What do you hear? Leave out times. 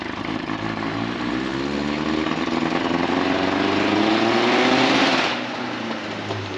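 Off-road race car engines revving hard as the cars accelerate up a gravel road toward and past the listener, the engine note climbing in pitch. The sound changes abruptly several times between passes.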